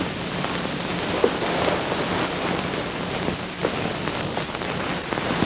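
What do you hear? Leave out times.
A steady rain-like hiss, sprinkled with small clicks and crackles, over a faint low hum.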